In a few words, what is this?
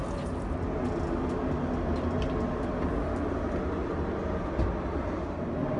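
lavatory tap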